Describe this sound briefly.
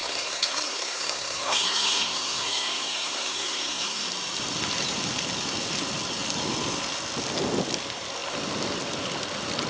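Touring bicycle ridden along a path: a fairly quiet, steady hiss of tyres rolling and moving air.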